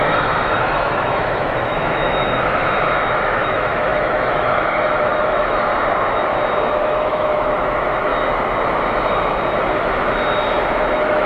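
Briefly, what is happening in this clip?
Airbus A350's Rolls-Royce Trent XWB turbofan engines running with a steady roar and a constant high whine.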